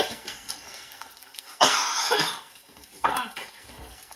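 A person coughing several times in short, sudden bursts, the loudest about two seconds in.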